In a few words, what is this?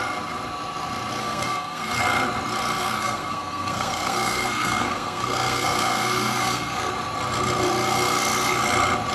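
wood lathe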